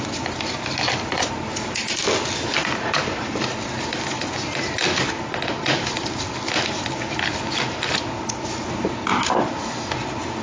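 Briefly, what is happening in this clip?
Irregular light clicks and taps from hands handling the laptop's hard drive and its metal bracket, coming in scattered clusters.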